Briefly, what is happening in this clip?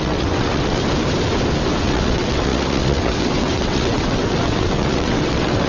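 Steady rushing noise of a small boat moving on the river, water wash and wind on the microphone, with no clear engine note.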